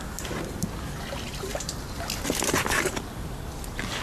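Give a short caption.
Splashing and trickling water as a hooked bream is drawn to the bank and lifted out of the lake in a landing net.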